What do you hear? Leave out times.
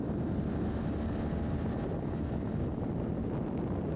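Speedboat engine running steadily at speed, with wind buffeting the microphone.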